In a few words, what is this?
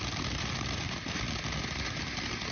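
firework fountain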